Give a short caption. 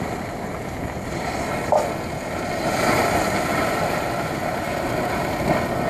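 A campfire with a skillet set in the flames.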